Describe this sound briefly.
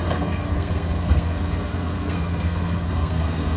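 Volvo excavator's diesel engine running steadily while it digs and loads soil into a dump truck.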